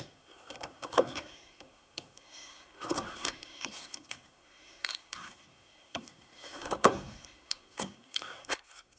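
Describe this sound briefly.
Hand work on an axe handle: a wood chisel pares a small hardwood wedge in short scrapes and taps.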